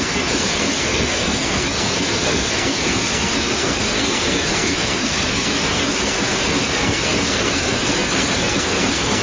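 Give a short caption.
Can-body trimming machine on a can-making line running with steady, loud mechanical noise: a high hiss over a lower hum, unchanging throughout.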